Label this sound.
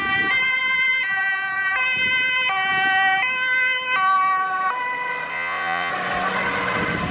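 ambulance siren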